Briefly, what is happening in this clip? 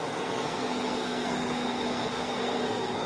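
Three Pratt & Whitney PW4460 turbofans of a McDonnell Douglas MD-11F freighter running at takeoff power: a steady, loud rush with a high whine that slowly falls in pitch.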